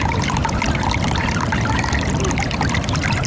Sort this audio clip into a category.
Soundscapes > Nature